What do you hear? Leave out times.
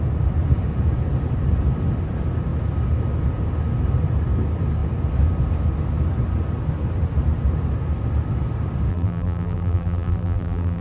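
Cabin noise of a Translink NIR Class 3000 diesel multiple unit on the move: a steady low rumble from the running train, with a faint steady whine above it.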